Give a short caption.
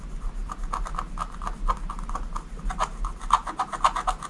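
Wooden scratch stick scraping the black coating off a scratch-art page in quick, short strokes, a faint fine scratching that comes in runs.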